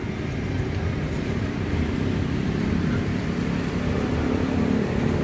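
Steady low rumble of nearby road traffic with an engine-like hum, growing slightly louder in the second half.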